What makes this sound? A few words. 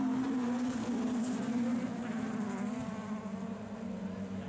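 race car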